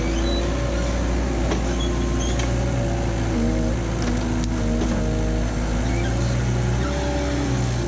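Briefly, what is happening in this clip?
Engine of a Knikmops KM 180 TE articulated mini loader running steadily, its pitch rising and falling as the hydraulics work the boom and tree clamp handling logs.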